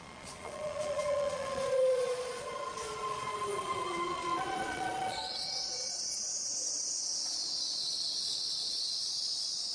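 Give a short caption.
Trenitalia Pop electric multiple units (Alstom Coradia Stream) running through the station.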